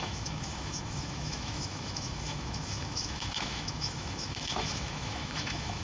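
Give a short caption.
Stitches being picked out of a sweatshirt hoodie's hem by hand.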